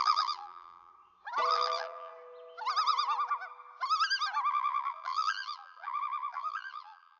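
Bird-like warbling: rapid trilled phrases, each about half a second to a second long, repeated with short gaps over a couple of held lower tones, growing fainter and dying away near the end.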